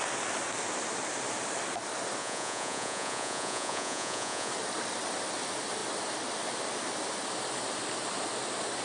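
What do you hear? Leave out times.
Steady rush of water from a rocky forest stream fed by a waterfall, flowing over stones.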